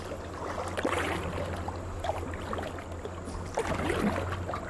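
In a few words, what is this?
kayak paddle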